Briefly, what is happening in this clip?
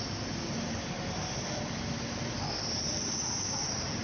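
Steady high-pitched insect chorus, swelling and fading a little, over low room hiss.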